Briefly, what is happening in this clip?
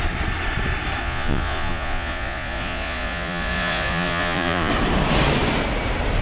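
Four-engine KLM Boeing 747 jet on final approach, its engines making a steady, loud noise.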